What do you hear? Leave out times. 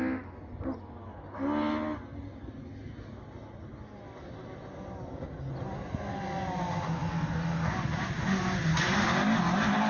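Rally cars driven hard on a gravel stage: a Ford Escort Mk2 comes through.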